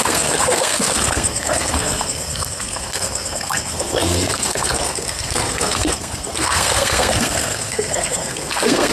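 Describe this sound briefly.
Shallow water sloshing and splashing as people wade through it and a fishing net is pulled in, with uneven swells that grow louder later on.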